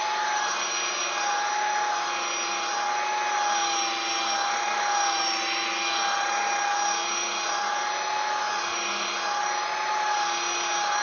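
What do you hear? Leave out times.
Electric sander running steadily against a black walnut mantel board, a continuous motor whine that wavers in pitch several times in the later part.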